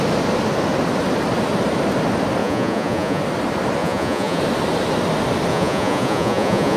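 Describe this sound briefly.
Steady wash of ocean surf breaking along the beach, mixed with wind.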